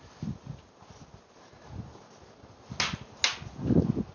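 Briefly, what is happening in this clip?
Sparring weapons striking each other in sharp clacks.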